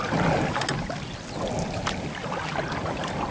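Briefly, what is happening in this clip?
Kayak paddling on a river.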